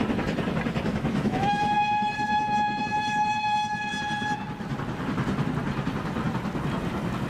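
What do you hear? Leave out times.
Steam locomotive hauling a passenger train past, running steadily.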